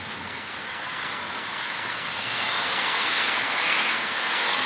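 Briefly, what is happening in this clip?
Rain falling steadily and growing louder.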